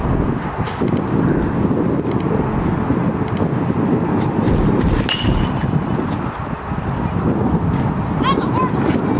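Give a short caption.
Indistinct kids' voices over a steady low rumbling noise.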